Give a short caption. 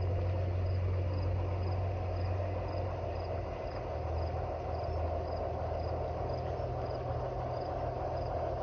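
Large-scale garden model train with a geared locomotive running on outdoor track: a steady rolling rumble of wheels on rail and motor hum. A faint regular ticking sounds along with it.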